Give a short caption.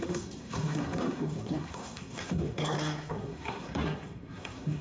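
A black-and-white dairy cow eating vegetables off a wooden table, with irregular knocks and clatters of things on the tabletop and a man's laughter.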